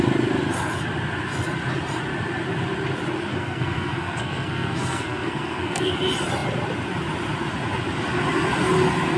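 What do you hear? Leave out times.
Steady hum of street traffic, with motorbikes and cars passing and no single event standing out.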